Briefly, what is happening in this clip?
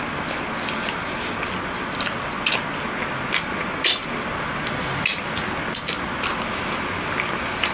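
Close-miked chewing of a chewy glutinous-rice twisted doughnut.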